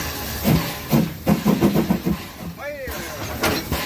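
People's voices talking close by, over the steady low rumble of a standing narrow-gauge steam locomotive, with a few sharp knocks. About three seconds in there is a brief rising-and-falling pitched call.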